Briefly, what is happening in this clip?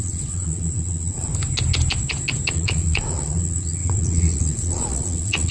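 Steady high-pitched drone of crickets or other insects.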